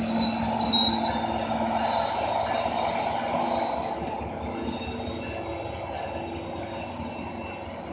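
New Mexico Rail Runner Express commuter train braking into a station: a high, wavering metallic squeal over a low rumble, fading as the train slows and dying away near the end as it comes to a stop.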